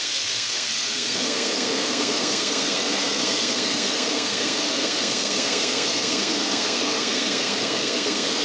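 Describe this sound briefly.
Oyster blade steak sizzling as it fries, a steady hiss.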